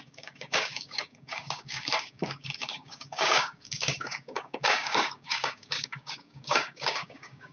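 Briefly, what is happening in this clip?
Cardboard box and foil wrapper of an Upper Deck SP Game Used hockey card pack being cut, torn and crinkled open by hand: a quick run of crackling, crinkling rustles.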